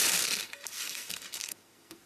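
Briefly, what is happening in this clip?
A plastic bag of salad leaves crinkling as it is handled and emptied.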